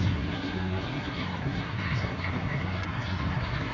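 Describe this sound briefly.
Outdoor background noise: a steady low rumble like distant traffic, with small birds chirping here and there.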